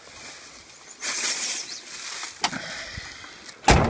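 Rustling of a plastic bag being handled and pulled out of a pickup truck cab, with a small click, then a single sharp knock near the end that is the loudest sound.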